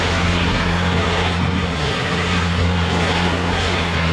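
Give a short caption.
Diesel engine of a Sperling large rail saw machine running steadily at a constant speed, powering its hydraulics.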